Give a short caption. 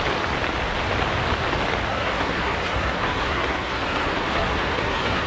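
Steady, even hiss of water, such as rain or a river's flow.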